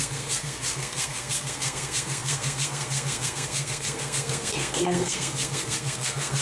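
Fingertips rubbing and scratching through coconut-oiled hair on the scalp in a head massage: a faint rustle in a quick, even rhythm of several strokes a second.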